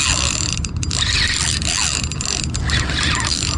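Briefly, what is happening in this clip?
Spinning reel being cranked against a hooked fish, its gears and drag ratcheting in quick, uneven spells of clicking with short pauses between. The drag is set light enough that the fish keeps taking line.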